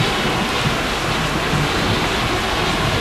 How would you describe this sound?
Soundscapes > Urban
The distant, monotonous humming of wind turbines on a cold day, near Vitteaux. Far away a tractor. 2 x EM272 mics